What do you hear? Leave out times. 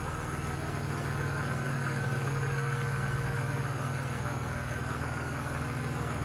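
BMW Z3's straight-six engine idling steadily with the hood open.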